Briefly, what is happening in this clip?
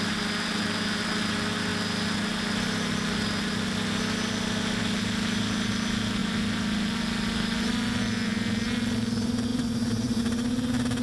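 Aphid X450 quadcopter's electric motors and propellers buzzing steadily, heard from its onboard camera.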